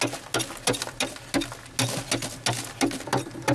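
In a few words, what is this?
digging tool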